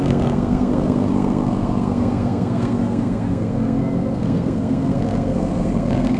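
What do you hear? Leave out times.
Motor scooter engine running steadily while riding, a constant drone with little change in pitch.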